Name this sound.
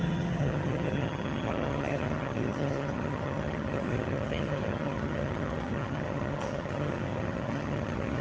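microphone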